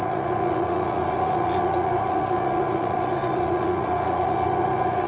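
Grizzly G0602Z bench lathe running at a steady speed, a steady hum with a few whining tones, while a long 3/16-inch drill bit fed from the tailstock cuts easily into the spinning pin.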